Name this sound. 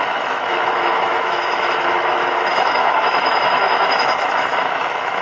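radio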